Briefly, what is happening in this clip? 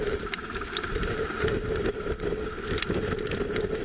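Black Hawk helicopter hovering close overhead: a loud, steady rotor and turbine noise, with rotor downwash buffeting the microphone.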